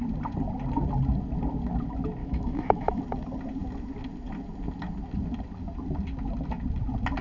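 Underwater ambience: a steady low rumble with scattered sharp clicks, a short run of them about two and a half seconds in and another near the end.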